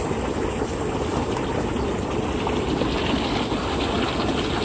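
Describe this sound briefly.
Wind blowing across the microphone: a steady rushing noise that does not change.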